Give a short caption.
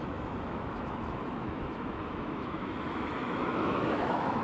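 Road traffic going by.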